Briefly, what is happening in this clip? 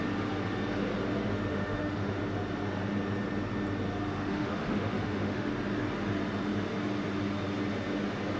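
Steady mechanical hum of running machinery, with a few light clicks.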